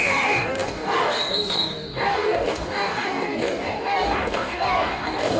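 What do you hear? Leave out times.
Gymnasium sound during a stoppage in a basketball game.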